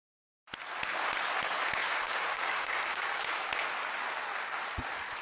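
Audience applauding: after about a second of dead silence the applause cuts in abruptly, a dense patter of many hands with a few sharp claps standing out, easing off slightly near the end.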